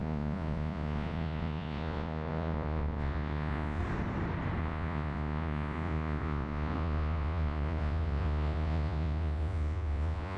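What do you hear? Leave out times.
Heavy road traffic passing, lorries and cars.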